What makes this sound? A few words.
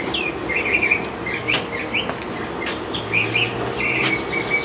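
arc welder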